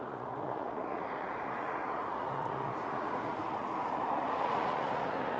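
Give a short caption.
Mercedes-Benz GLC SUV driving past: tyre and engine noise grows steadily louder as the car approaches.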